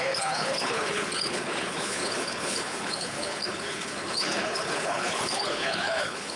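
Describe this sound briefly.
Ride noise inside a vintage electric trolley car in motion: a steady running rumble with indistinct voices of other riders.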